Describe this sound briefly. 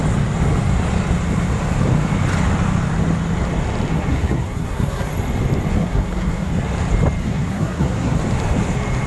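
Wind buffeting the phone's microphone while riding a motorcycle, with the motorcycle's engine and road noise running steadily underneath.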